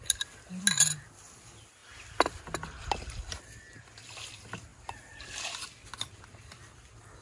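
Small glass bowls clinking and a wooden spoon tapping and scraping in a clay jar as baking ingredients are handled, with a few sharp ringing clinks about half a second in and duller knocks a little later, over a low steady rumble.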